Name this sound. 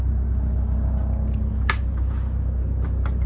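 footsteps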